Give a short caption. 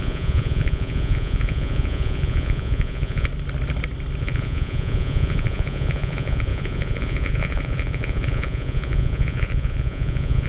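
Helicopter in flight heard from inside the cabin: a steady, loud drone of engine and rotor, with a constant low hum and unchanging pitch.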